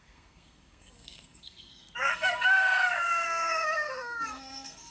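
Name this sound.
rooster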